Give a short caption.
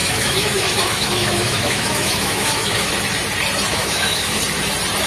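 Water splashing steadily from a pipe outlet into a fish pond.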